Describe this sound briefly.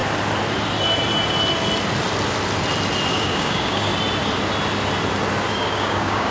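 Steady road traffic with a low engine rumble.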